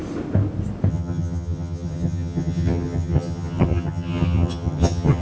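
Dry-erase marker drawing lines and writing on a whiteboard, soft strokes, with a few light clicks about five seconds in.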